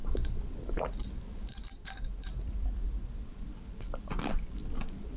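A person drinking from a glass close to a lavalier microphone: gulps and swallows with wet mouth and lip clicks, one louder about four seconds in.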